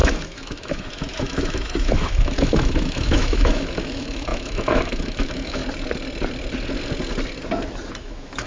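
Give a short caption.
2018 Norco Range full-suspension mountain bike riding down a rocky dirt trail: tyres rolling over dirt and rock, with frequent sharp knocks and rattles from the bike hitting rocks.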